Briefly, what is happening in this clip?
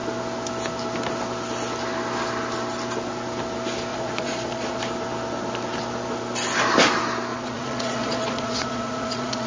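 A steady hum runs throughout.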